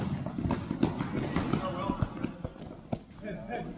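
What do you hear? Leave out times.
Futsal ball being kicked and bouncing on a sport-tile court, the impacts coming irregularly, with players' voices calling out over the play in a large echoing hall.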